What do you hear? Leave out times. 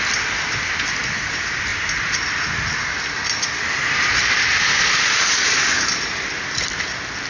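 Steady rushing street noise of a camera on the move: wind on the microphone and passing traffic, swelling and fading several times, with a few low knocks.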